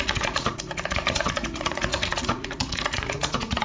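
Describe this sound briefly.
Fast typing on an M80 Purry Cat mechanical keyboard with Kailh KH Blue clicky switches: a rapid, continuous run of sharp, very clicky keystrokes with a jingly ring, like shaking a bunch of keys on a key ring.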